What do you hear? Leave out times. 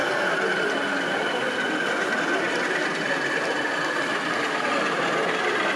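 Model British Rail Class 47 diesel locomotive running along the layout with its train of vans and wagons, a steady running noise from the model and its wheels on the track.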